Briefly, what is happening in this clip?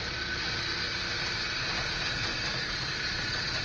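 Car driving along a road, heard from inside the cabin: steady engine and road noise with a constant whine.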